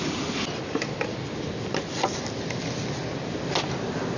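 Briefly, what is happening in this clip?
Wooden parts of a folding wooden rack knocking and clacking together as the frames and slatted shelves are handled and fitted. About ten separate sharp knocks.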